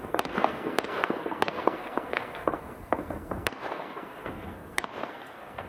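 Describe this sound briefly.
Fireworks going off without a pause.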